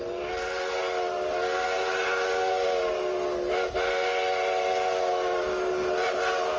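Steam locomotive whistle sounding a chord of several steady notes, in two long blasts with a brief break about three and a half seconds in.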